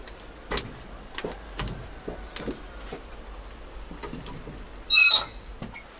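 Split firewood being loaded into a wood-fired steam boiler's firebox: a run of irregular wooden knocks and clunks, with one short, high squeal about four and a half seconds in.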